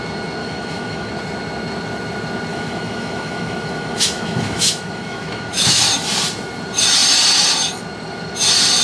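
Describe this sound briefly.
Freight train cars rolling past with a steady rumble and a faint steady ringing.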